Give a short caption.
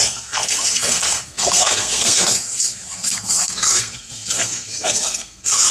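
Baby macaque suckling at its mother's nipple.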